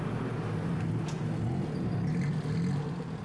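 Tuk-tuk (auto-rickshaw) engine running at low revs, a steady low hum whose pitch wavers a little about halfway through.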